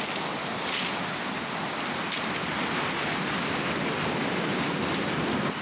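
Heavy sea surf breaking and washing on the beach: a steady rushing with brief hissing surges, as the swell runs big with the incoming tide.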